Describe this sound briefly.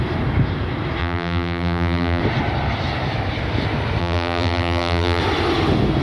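WestJet Boeing 737 jet airliner flying low overhead on its landing approach with gear down.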